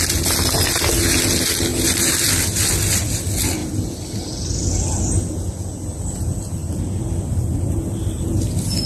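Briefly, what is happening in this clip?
Axial SCX24 Gladiator micro RC crawler on portal axles creeping over a tree trunk, its small electric drivetrain running faintly under a scatter of crackles and clicks.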